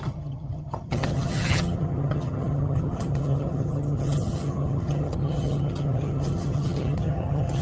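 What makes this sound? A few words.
clothing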